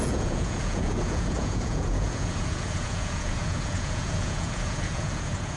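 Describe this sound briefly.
A car's engine running low as the car rolls slowly up the street and comes to a stop.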